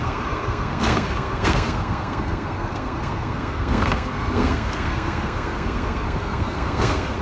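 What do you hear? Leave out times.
Hong Kong double-decker electric tram running along street track, heard on board.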